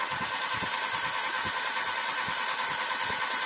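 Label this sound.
motor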